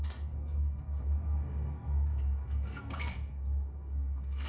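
A mountain bike being loaded onto a 1UP hitch-rack bike tray: short rattles and clicks of the bike and the metal tray, three times, over a steady low rumble.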